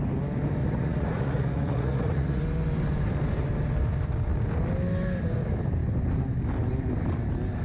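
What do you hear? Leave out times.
Arctic Cat F7 snowmobile's two-stroke engine, with a D&D pipe and Jaws can, running under throttle while riding.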